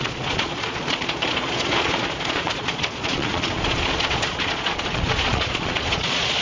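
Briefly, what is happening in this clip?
Heavy thunderstorm rain pelting down steadily and running off a roof canopy.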